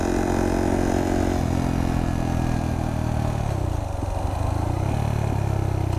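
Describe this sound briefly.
Single-cylinder engine of a Honda Monkey fitted with a Kitaco 181cc big-bore kit, running under way.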